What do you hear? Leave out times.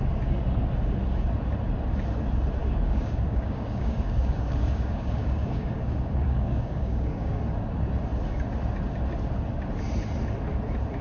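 Steady low rumble inside the cabin of a stopped car in a blizzard: the idling car with wind buffeting it.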